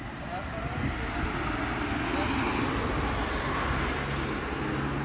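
Road traffic noise from a busy street, a steady rush that swells about a second in as vehicles pass, with faint, indistinct voices early on.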